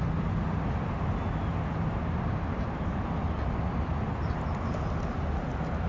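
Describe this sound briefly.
Steady low rumble of road traffic, with a few short sharp clicks.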